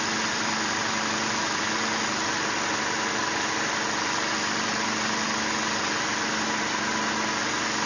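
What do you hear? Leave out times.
A Lego V-twin vacuum engine running on a household vacuum cleaner's suction: a steady mechanical running sound with a constant whine.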